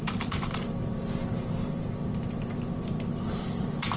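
Keystrokes on a computer keyboard: a quick run of taps about half a second in, another flurry a little past two seconds, and one sharper click near the end, over a faint steady hum.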